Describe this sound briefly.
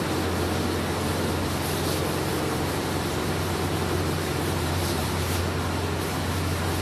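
A steady low mechanical hum runs throughout.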